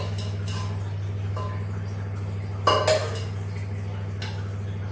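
Metal spoon clinking and scraping against a pressure cooker and a glass bowl as curry is dished out, with a few light clicks at first and a louder clink about three seconds in. A steady low hum runs underneath.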